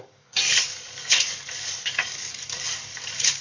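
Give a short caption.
Brief silence.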